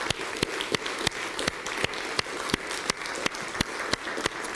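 An audience applauding, many hands clapping together at a steady level.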